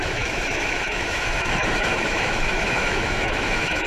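Steady rush of Potomac River whitewater churning and splashing around a kayak sitting on a river wave.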